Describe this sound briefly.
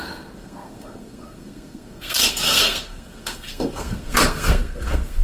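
Household handling noises.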